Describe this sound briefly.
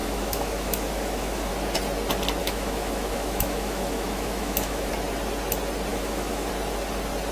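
Computer mouse clicking about a dozen times, faint sharp clicks at uneven intervals, over a steady low electrical hum.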